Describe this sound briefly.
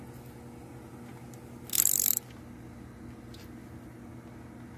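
Socket ratchet clicking in short runs as the half-inch water pump bolts are backed out, with light metallic clinks of the bolts being handled.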